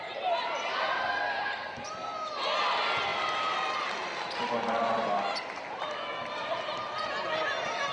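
Live court sound of a basketball game: a ball being dribbled on the hardwood, with players and spectators calling out throughout.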